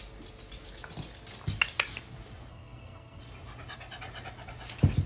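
A dog panting faintly, with the end of a cat's meow falling away at the start. There is a short low thump about five seconds in.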